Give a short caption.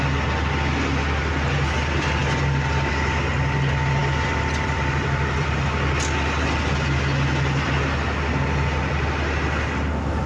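Truck engine running and tyres on the road, heard from inside the cab while driving at a steady speed.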